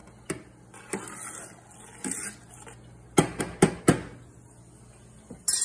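Cookware clatter at a saucepan of boiling food on a glass-top stove: a few scattered clicks, then five quick sharp knocks about three seconds in, and a short burst of hiss near the end.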